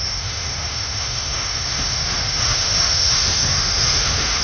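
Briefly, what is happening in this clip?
Pennsylvania Railroad b4a-class 0-6-0 steam switcher working a short train of open passenger cars past: exhaust beating steadily over the heavy rumble and clatter of the wheels on the rails.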